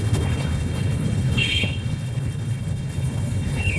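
Steady low rumble of street traffic, with a short high-pitched horn toot about one and a half seconds in.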